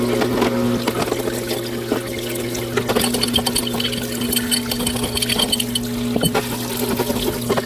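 Parts-washer pump humming steadily while solvent pours from its flexible nozzle and splashes in the tub. A brush scrubs and metal parts of a CV joint click against each other as they are cleaned. The hum cuts off just before the end.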